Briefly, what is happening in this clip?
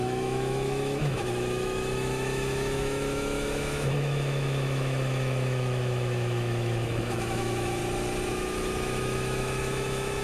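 Kawasaki Z900RS's inline-four engine through its stock exhaust, heard from the saddle while riding.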